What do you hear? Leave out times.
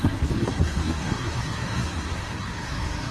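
Empty railroad tank cars of a freight train rolling past, with a steady low rumble and wheels clicking over the rail joints.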